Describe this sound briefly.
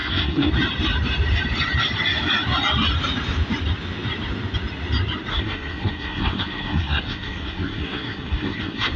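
A long string of Indian Railways BOXN open-top freight wagons rolling past close by: a continuous clatter of steel wheels on the rails, with a high metallic squeal running through it.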